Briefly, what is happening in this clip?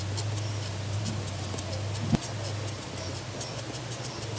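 Pen writing by hand on a paper card: faint scratching of the nib across the paper, with a few small ticks and a steady low hum beneath.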